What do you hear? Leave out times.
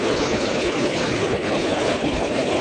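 Train running across a riveted steel truss railway bridge, heard from on board: a loud, steady rumble and clatter of the wheels on the rails.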